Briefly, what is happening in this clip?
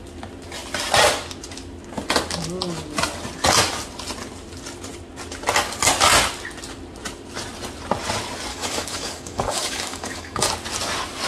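A parcel's packaging being torn open by hand: several short, sharp rips, two of them close together, with quiet rustling and handling between.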